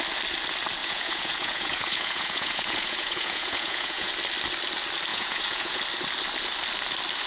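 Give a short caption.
Effervescent medicine tablet fizzing in a glass of water.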